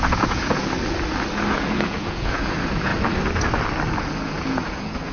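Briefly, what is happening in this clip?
Mountain bike riding down a gravel trail: wind rushing over the camera microphone, with low rumble and quick rattling clicks from the tyres and bike on the rough surface.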